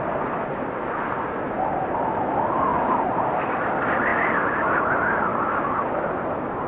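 Steady rushing wind, with a faint wavering howl that climbs and falls away through the middle.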